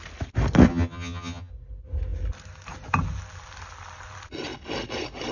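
Kitchen sounds: a hand blender running in soup at the start, a sandwich frying in a pan in the middle, and near the end a knife sawing through toasted grilled-cheese bread with crunching, scraping strokes.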